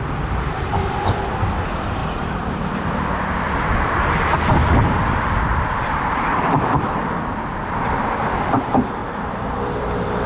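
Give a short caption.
City street traffic heard from a bicycle.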